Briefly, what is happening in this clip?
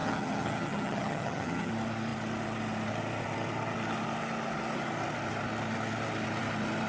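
Walk-behind petrol rotary lawn mower running at a steady, even engine speed while it is pushed over the lawn, cutting grass.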